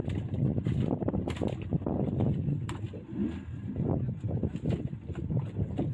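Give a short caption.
Wind buffeting the microphone over open sea in a small open fishing boat, a gusty low rumble that swells and falls, with scattered sharp clicks and knocks throughout.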